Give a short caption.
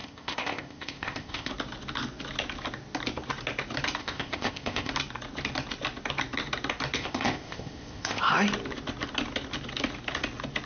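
Typing on a computer keyboard: an irregular run of light keystroke clicks while an email is being written.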